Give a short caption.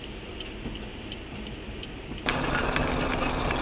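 Car cabin noise from a dashboard camera: steady engine and tyre noise on a wet road, with a few faint clicks.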